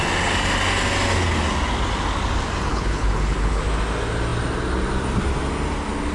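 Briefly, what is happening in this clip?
City street traffic.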